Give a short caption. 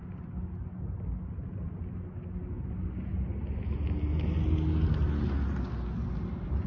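Diesel engines of a Loram rail grinder approaching from a distance, a steady low drone.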